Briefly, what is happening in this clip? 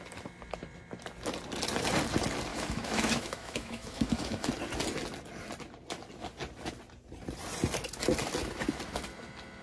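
Handling noise: bursts of rustling and crinkling as objects are moved about, with scattered small clicks and knocks.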